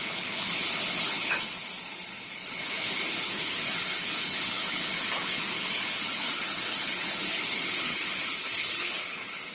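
Wood-cutting band saw running, its blade sawing through timber as a steady high-pitched noise. The noise dips about one and a half seconds in and is at its loudest a little before the end.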